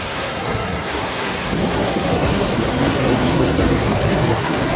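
Steady rushing noise with a fluctuating low rumble, typical of wind buffeting the microphone.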